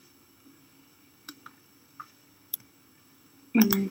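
A few faint, scattered computer mouse and keyboard clicks over a faint steady hum, then a louder short knock near the end.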